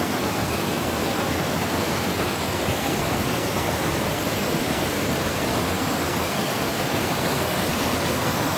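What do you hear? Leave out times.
Steady rush of creek water tumbling over rocks and small cascades, an even hiss with no breaks.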